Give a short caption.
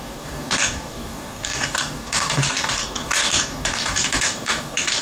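Computer keyboard being typed on.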